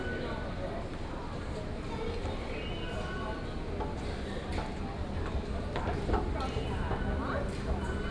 Banqiao Station, New Taipei City - walking in the MRT station
walking in the MRT station
New Taipei City, Taiwan, 30 September 2015